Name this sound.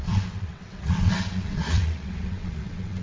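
car engine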